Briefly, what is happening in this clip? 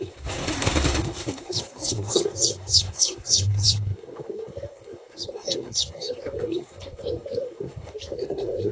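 Pigeons cooing in a steady, low, warbling chorus.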